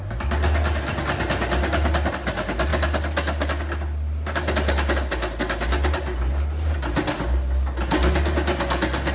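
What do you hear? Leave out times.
Weidemann compact loader's diesel engine running under load close by, with a fast even rattle, dipping briefly a few times as the grab works.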